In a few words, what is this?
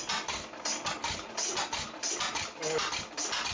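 stationary engine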